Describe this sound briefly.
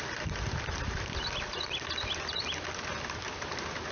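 Steady rain falling, a continuous hiss with a patter of drops.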